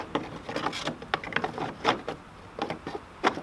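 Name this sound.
plastic housing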